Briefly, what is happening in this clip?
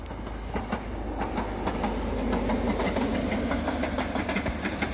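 Network Rail's 'Flying Banana' measurement train, a Class 43 diesel power car at each end with Mark 3 coaches between, approaching and passing at speed.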